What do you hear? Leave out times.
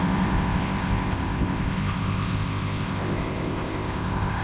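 Car engine running while driving, its pitch drifting up and down a little with speed, over steady road and wind noise.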